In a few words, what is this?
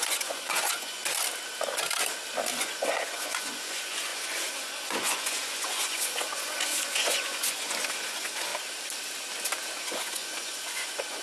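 crackling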